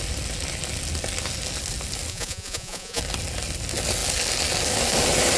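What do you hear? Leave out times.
Tomahawk steak sizzling on a cast-iron grill over hot charcoal, a steady crackling hiss.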